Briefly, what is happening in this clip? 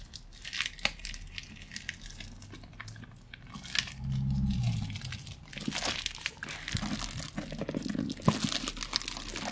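Thin plastic glue tubes crinkling and crackling irregularly as gloved hands squeeze them.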